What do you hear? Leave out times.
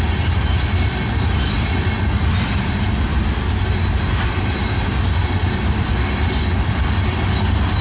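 A Union Pacific freight train of tank cars rolling steadily past, with a continuous rumble of wheels on the rail and a faint, thin, high wheel squeal over it.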